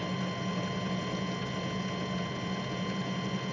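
Metal lathe running steadily with a constant gear whine, its parting tool cutting into the spinning workpiece with oil being brushed on.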